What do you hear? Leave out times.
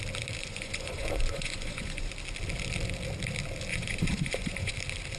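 Underwater sound through a camera housing: a low rumble of moving water with scattered small clicks and crackles.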